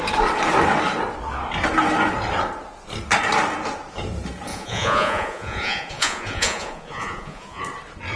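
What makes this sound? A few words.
pig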